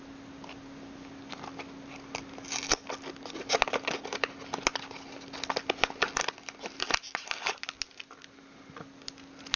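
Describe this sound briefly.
Foil blind-box bag crinkling and tearing as hands open it. The crackle comes in two dense bouts.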